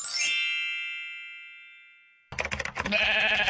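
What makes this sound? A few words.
animal sounds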